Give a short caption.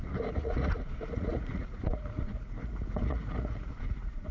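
Mountain bike rattling and clattering over a rough dirt trail, with wind buffeting the microphone. A couple of sharp knocks stand out.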